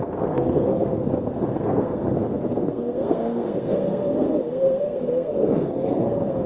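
Jet ski engine running under way over water and wind noise. The engine note is steady at first, then rises and falls from about halfway through as the revs change.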